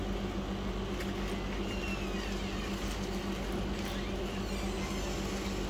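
Steady machine hum of a repair bench room, fans and powered equipment running, with a few faint light clicks from parts being handled.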